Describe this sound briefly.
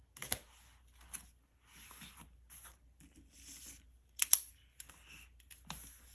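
Planner pages rustling and pens being handled in a fabric pen case, with sharp clicks and taps scattered through.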